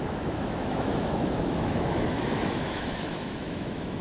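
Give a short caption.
Ocean surf breaking on a sandy beach, with wind buffeting the microphone.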